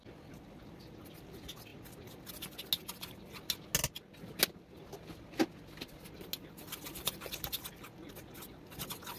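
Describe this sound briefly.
A utensil stirring thick cornbread batter in a stainless steel bowl: irregular scraping and clicking of metal against the bowl, with two brief breaks.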